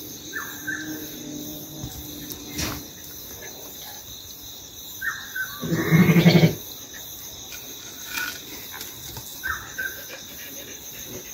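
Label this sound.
sheep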